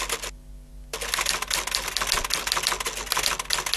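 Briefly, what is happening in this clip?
Typewriter keys clacking in quick runs of strikes.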